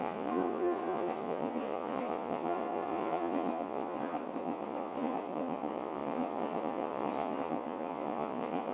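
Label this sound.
train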